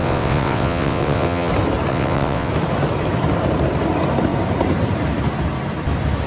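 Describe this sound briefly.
Model trains running past on the layout's track: a steady rumble of wheels on rail with electric motor hum.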